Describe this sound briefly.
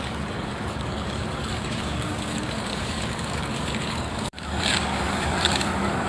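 Wind buffeting the microphone in an open wheat field, a steady rumbling noise.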